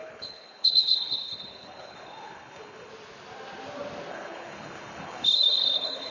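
Two short, loud, shrill blasts of a referee's whistle, the first about a second in and the second near the end, over the low background noise of a basketball game in a gym.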